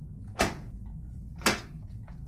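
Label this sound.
knocking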